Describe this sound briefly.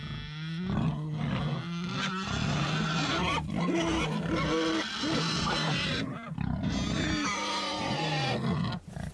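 Pigs grunting in runs broken by short pauses.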